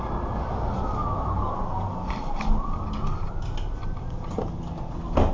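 A siren wailing, its pitch slowly rising and falling and then rising again, over rumbling camera-handling noise. A sharp knock comes near the end.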